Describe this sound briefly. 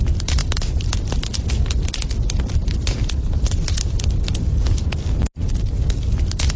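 Wood fire crackling in a fireplace.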